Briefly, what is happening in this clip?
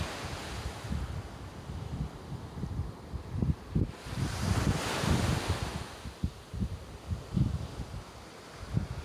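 Ocean surf washing on the beach with wind gusting on the microphone.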